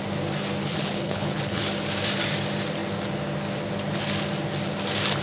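Soft rustling of clear plastic food-prep gloves and light handling sounds as cooked chicken filling is put into a samosa wrapper, over a steady low hum.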